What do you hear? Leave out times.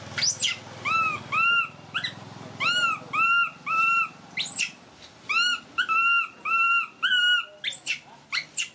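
Baby long-tailed macaque crying: a long run of short, high-pitched arching cries repeated one after another, mixed with sharper squeals that sweep very high. These are the distress calls of an infant monkey.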